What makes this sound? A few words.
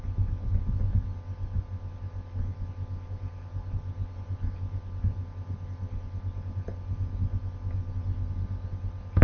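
room hum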